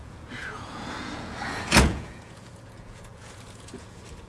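A tool truck's sliding door rolls along its track and slams shut once, about two seconds in.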